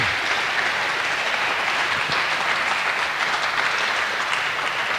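Audience applauding, a dense patter of many hands clapping that slowly fades.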